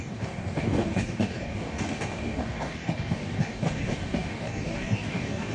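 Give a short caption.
Passenger express train pulling out and gathering speed, heard from an open coach door: a steady running noise with the wheels clattering over rail joints and points.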